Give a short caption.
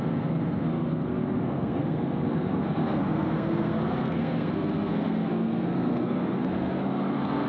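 A pack of vintage muscle-car race cars running together at speed, their engines loud and steady.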